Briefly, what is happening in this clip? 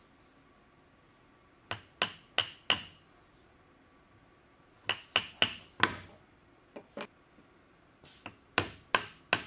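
A wood chisel cutting a square pocket into a wooden panel.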